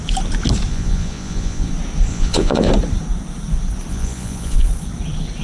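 A small bluegill landed and unhooked by hand in a canoe: a sharp click about half a second in, then a brief scuffle near the middle as the fish is brought in and held, over a low steady rumble.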